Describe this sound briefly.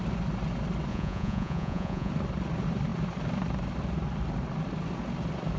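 Propeller aircraft engine running steadily at low taxiing power, a low throbbing note under a haze of propeller and exhaust noise.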